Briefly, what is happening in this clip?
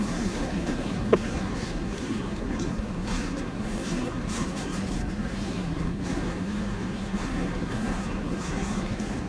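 Piggyback freight train cars rolling past: a steady rumble of steel wheels on the rails.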